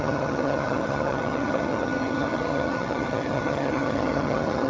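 Professional dog grooming dryer running steadily, blowing air through a dog's coat: an even rush of air with a thin steady whine.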